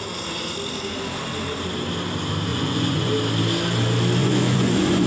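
A motor vehicle engine droning, growing steadily louder through the second half.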